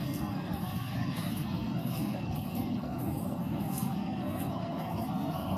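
Pacific Ocean surf heard as a steady, even low rumble.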